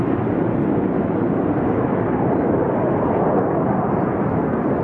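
Steady jet engine noise from a formation of BAE Hawk jet trainers flying a display with smoke trails on, each driven by a single turbofan.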